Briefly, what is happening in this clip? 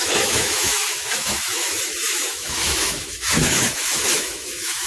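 Dry straw rustling and crackling as it is handled and spread as bedding.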